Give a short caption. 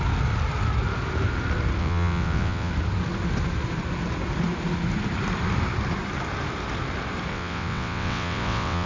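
LEGO 9V train running on 9V metal-rail track: a steady low rumble and rattle of the wheels and motor.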